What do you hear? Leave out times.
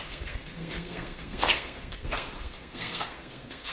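Irregular footsteps and scuffs on a gritty, debris-strewn concrete floor: a string of short crunches and clicks at uneven intervals.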